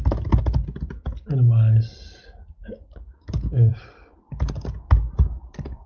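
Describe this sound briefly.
Typing on a computer keyboard: quick runs of keystrokes with short pauses.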